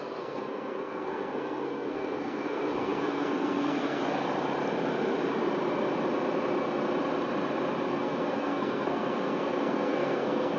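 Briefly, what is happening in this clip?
Heavy diesel engine of a KAMAZ 54901 tractor truck idling steadily.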